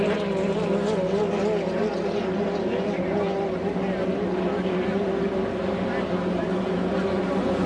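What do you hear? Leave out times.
2.5-litre class racing hydroplanes' inboard engines running at speed, a loud steady engine note whose pitch wavers slightly as the boats race.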